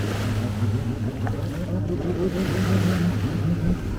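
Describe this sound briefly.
A steady low engine hum over the wash of waves.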